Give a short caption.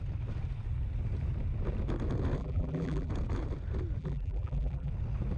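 Mountain bike riding a rough dirt and rock trail: wind buffeting the action camera's microphone as a steady low rumble, with frequent sharp clicks and knocks as the bike rattles over rocks and bumps.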